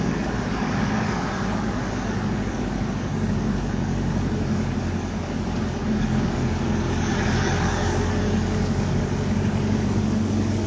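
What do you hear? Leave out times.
Steady engine hum and road noise heard inside a moving car's cabin, swelling now and then.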